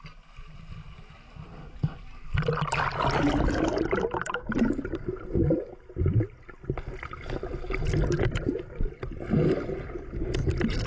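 Muffled gurgling and bubbling of swimming-pool water heard with the microphone underwater, starting loudly about two seconds in.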